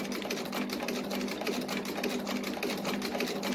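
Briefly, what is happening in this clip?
Box chain making machine running steadily: a rapid, even mechanical clatter from its forming tooling over a steady low hum.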